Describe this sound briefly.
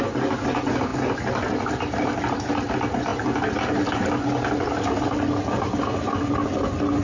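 Motorised meat grinder running steadily with a constant hum while jelly is pushed through its perforated plate.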